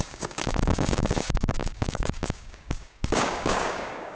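Two crackle firecrackers planted in the ground going off. First comes a rapid, dense string of sharp pops lasting about two and a half seconds, then a few louder bangs with a hiss about three seconds in, which die away before the end.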